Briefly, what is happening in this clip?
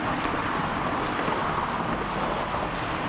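Steady, even roar of road traffic crossing a nearby bridge, with no change in level.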